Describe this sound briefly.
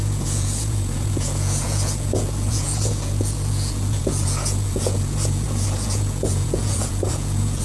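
Marker pen writing on a whiteboard: faint scattered strokes and small taps, over a steady low hum.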